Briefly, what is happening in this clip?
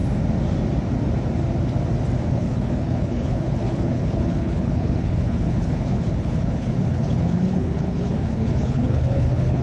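City bus engine and gearbox heard from inside the passenger cabin while the bus drives, the engine note rising and falling in pitch several times as it pulls away and changes speed. The uploader says the drivetrain doesn't sound right and suspects an engine or gearbox problem.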